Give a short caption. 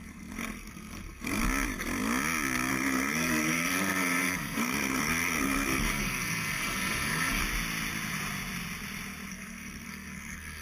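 Dirt bike engine heard from on board, revving up hard through the gears several times and easing off in between as the rider throttles on and off around a motocross track.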